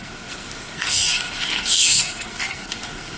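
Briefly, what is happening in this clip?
Clear plastic wrap being cut and torn off.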